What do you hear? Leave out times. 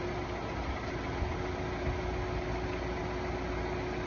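A machine running steadily: a low rumble under an even hum.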